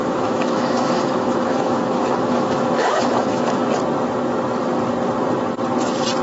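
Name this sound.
packaging wrap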